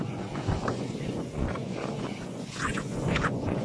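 Steady low rumbling outdoor background noise, with a short laugh near the end.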